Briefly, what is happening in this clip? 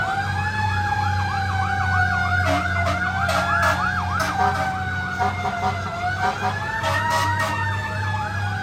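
A Federal Q mechanical siren on a fire engine, repeatedly wound up and left to coast down.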